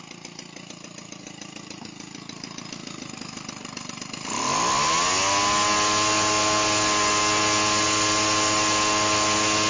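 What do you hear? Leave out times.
Weedeater Featherlite 25cc two-stroke engine with a gutted muffler, turning an 18x6 model-airplane propeller: it idles steadily.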